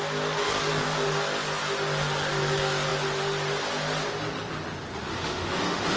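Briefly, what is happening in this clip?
Monster truck engine revving hard during a donut run.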